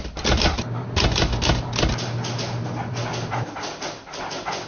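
Manual typewriter keys striking the paper: a quick run of sharp clacks in the first two seconds, then fainter, sparser ones. A low steady hum sits underneath in the middle.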